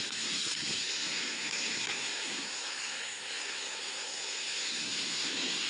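Distant jet roar of a C-17 Globemaster III's four turbofan engines as it flies overhead, a steady rushing hiss with a few sharp clicks in the first two seconds.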